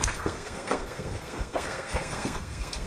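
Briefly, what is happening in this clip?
Footsteps on wet rock and loose stones: an irregular series of short knocks and scrapes as people pick their way over a slippery cave floor.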